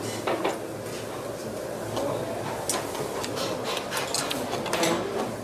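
Close-miked eating: chewing, with metal chopsticks clicking against a metal bowl as the noodles are picked at and stirred, in many short irregular clicks.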